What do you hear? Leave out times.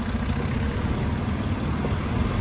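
Freightliner SD122 quad-axle dump truck's diesel engine running as the truck maneuvers.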